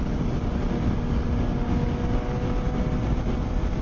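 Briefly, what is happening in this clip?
BMW S1000 XR inline-four engine under way on the road, heard through a heavy, steady rush of wind on the microphone.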